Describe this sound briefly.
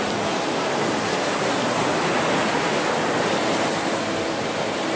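Ocean surf breaking and washing up a sandy beach: a steady, loud rush of waves.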